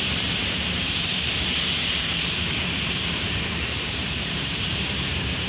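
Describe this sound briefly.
Heavy rain heard from inside a moving car's cabin: a steady hiss of rain and tyres on the wet road, with a low hum underneath.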